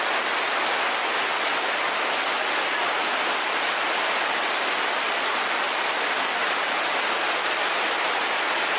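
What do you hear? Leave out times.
Heavy rain pouring steadily, heard from under a tarpaulin roof, an even, unbroken hiss with no letup.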